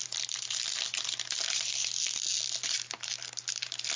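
Foil wrapper of a Pokémon Gym Challenge booster pack crinkling and tearing as it is opened by hand: a dense run of crackles that eases briefly shortly before the end.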